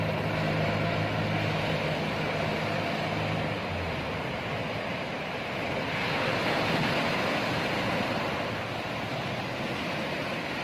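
Outboard motor on a small outrigger fishing boat running with a steady low hum, which drops out about three and a half seconds in as the boat moves off. Surf washes throughout and swells louder as a wave breaks about halfway through.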